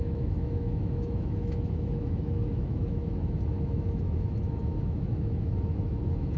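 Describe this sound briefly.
Airbus A320 cabin noise heard from a wing seat during descent: the steady rush of jet engines and airflow.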